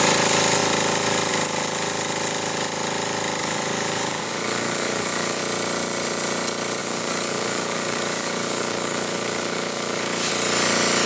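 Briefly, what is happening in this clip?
Oxy-fuel cutting torch hissing steadily as it cuts through curved steel plate for a truck brake shoe.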